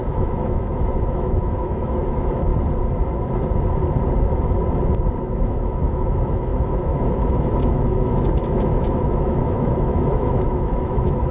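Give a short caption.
Steady wind rumble on a bike-mounted action camera's microphone as a road bike rides at speed, with a faint steady whine running through it.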